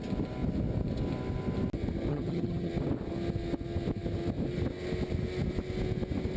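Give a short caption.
Outboard motor pushing a small boat at a steady cruising speed, its engine note holding one pitch throughout, with wind and water noise on the microphone.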